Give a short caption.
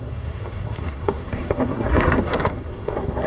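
Scattered metal clicks and clinks of hand tools and front-suspension hardware being worked under a truck.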